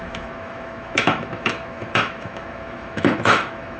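Snap-lock clip latches on a clear plastic tub lid being pressed shut by hand: five sharp plastic clicks, the last two close together.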